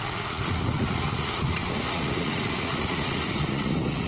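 Two farm tractors' diesel engines running steadily under load, one towing a New Holland Ghazi tractor up out of a muddy ditch.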